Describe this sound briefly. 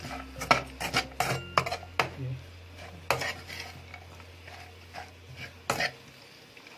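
A spatula scraping and knocking against a metal wok as shredded vegetables and chicken are stirred and tossed. The strikes are irregular.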